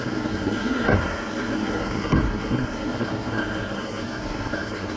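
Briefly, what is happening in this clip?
Electric hand mixer running steadily, its motor whining as the beaters work a thick cake batter in a glass bowl.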